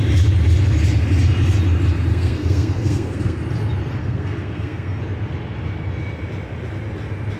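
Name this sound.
freight train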